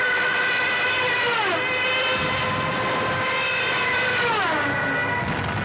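Diving Junkers Ju 87 Stuka dive-bomber, a steady high-pitched whine that drops sharply in pitch twice, about one and a half and four and a half seconds in, heard on an old newsreel soundtrack.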